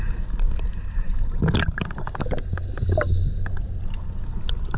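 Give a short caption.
Muffled underwater sound picked up by a camera below the surface: a steady hiss with a low hum.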